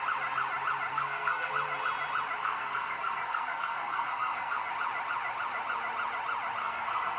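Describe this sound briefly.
Emergency vehicle sirens in fast yelp mode.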